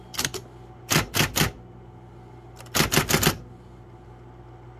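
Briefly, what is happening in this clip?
Brother Correct-O-Ball XL-I electric ball typewriter being typed on: the single typeball element strikes the platen in quick irregular runs of keystrokes with short pauses between them.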